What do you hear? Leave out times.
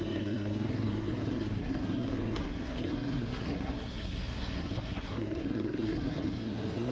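Motorcycle engine running steadily at low road speed as the bike rides over a rough dirt track.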